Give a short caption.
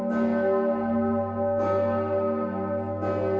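The Osanna, bell 1 of the Nikolaikirche, tuned to g°, swinging and ringing alone.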